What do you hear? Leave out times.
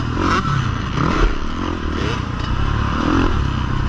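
Husqvarna FC 450 motocross bike's four-stroke single-cylinder engine heard up close from on the bike while it is ridden hard, the revs rising and falling again and again as it accelerates and shuts off between corners and jumps.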